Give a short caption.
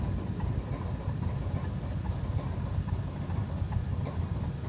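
GE U23B diesel-electric locomotive's engine starting from cold.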